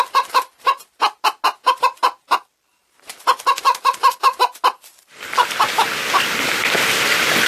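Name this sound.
chicken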